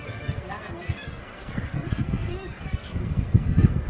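A seabird colony calling: many short, harsh, overlapping calls from birds on the cliff, over a low rumble.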